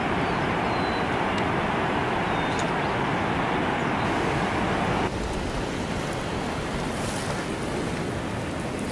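Steady rushing of running water, a constant hiss with no rhythm. About halfway through it changes abruptly to a slightly quieter, brighter hiss with a few faint ticks.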